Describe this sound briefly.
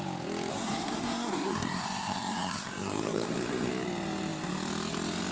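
Children's small dirt bikes revving close by, the engine pitch repeatedly rising and falling as they circle and spin through the mud.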